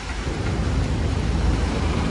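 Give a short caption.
Steady low rumble of a moving car with road traffic around it, heard from inside the cabin.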